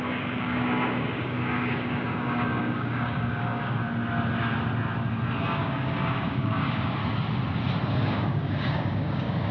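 Airbus A380's four jet engines rumbling steadily as it rolls along the runway toward the listener, growing louder in the first second and then holding. A faint steady whine fades out about halfway through.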